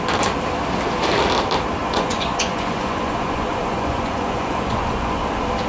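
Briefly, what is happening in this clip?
Hands handling fly-tying material and tools at a vise.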